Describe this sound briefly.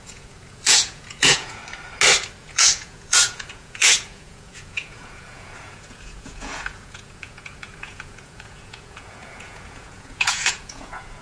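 Sharp plastic clicks from the parts of a Nokia N80 phone's casing being handled and pressed together: a few scattered clicks.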